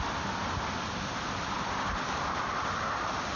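Steady outdoor background hiss with light wind on the microphone, fairly quiet and even, with nothing standing out.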